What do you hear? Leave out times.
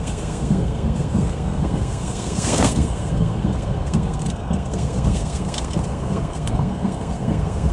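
Passenger train carriage rolling on the rails, heard from inside the coach.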